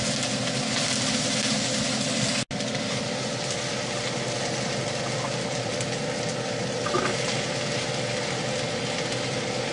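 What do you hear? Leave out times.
Sliced onions and carrots sizzling in a frying pan while a spatula stirs and scrapes them, with a few sharp clacks of the spatula against the pan.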